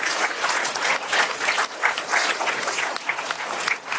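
Audience applauding: dense, steady clapping from many hands.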